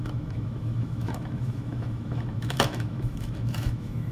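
Cardboard LEGO Star Wars advent calendar box being handled while its small door is pried open: a few scattered light scrapes and clicks, the sharpest about halfway through, over a steady low hum.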